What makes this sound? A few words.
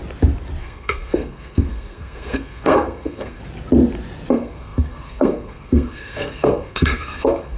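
rolling pin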